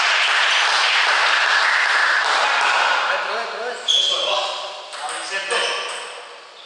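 Voices in a sports hall, loud at first and dying away, with a few sharp taps of a table tennis ball in the second half.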